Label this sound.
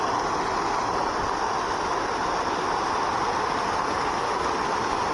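water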